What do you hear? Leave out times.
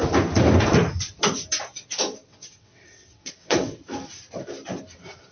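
Red insulated wire being pulled hand over hand through holes in wooden floor joists overhead: scattered knocks and scuffs.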